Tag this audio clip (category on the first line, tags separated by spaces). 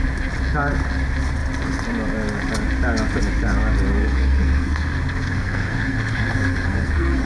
Soundscapes > Nature
soundscape phenological-recording data-to-sound weather-data sound-installation modified-soundscape nature field-recording artistic-intervention natural-soundscape alice-holt-forest raspberry-pi Dendrophone